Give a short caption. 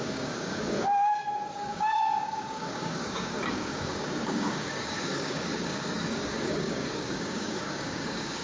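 Steam locomotives SECR C class 592 and H class 263 hissing steam.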